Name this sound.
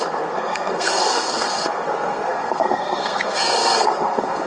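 camera lens motor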